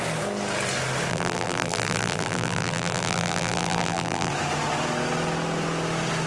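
Engine of a lifted Chevrolet Silverado mud truck on tractor tyres running hard at steady revs as it drives through muddy floodwater, with a loud hiss of churned water and mud under the engine note.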